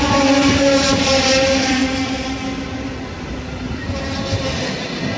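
DSB double-deck Twindexx train hauled by a Siemens Vectron electric locomotive rolling past along the platform. A steady rail rumble runs under several whining tones that drift slightly lower, loudest about half a second in and easing off after that.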